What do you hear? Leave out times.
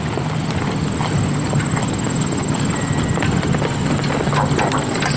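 A horse's hoofbeats trotting on arena footing, over a steady high whine, with faint voices in the background.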